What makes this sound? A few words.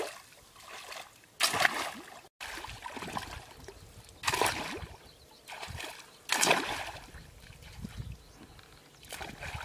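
water splash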